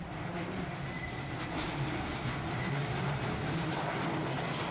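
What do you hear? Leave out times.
Nishitetsu 5000 series electric train approaching and passing close by.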